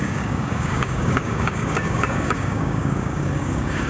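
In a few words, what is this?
sieve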